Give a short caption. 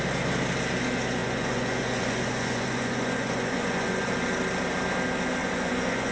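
Lawn mower engine running steadily as the mower travels across the lawn.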